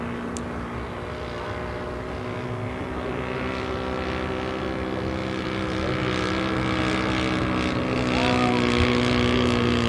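Engine and propeller of a 1:5 scale SAI KZ II Sport radio-controlled model aircraft in flight, a steady drone that grows louder over the second half, then drops in pitch and level about a second before the end.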